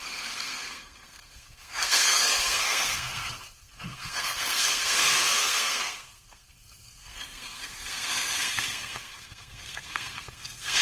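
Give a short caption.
Snowboard sliding and carving on snow: scraping surges that swell and fade with each turn.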